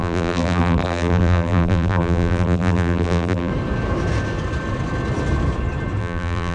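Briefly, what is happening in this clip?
Freight cars of a passing train rolling by: a steady rumble of steel wheels on rail with repeated clacks and clanks.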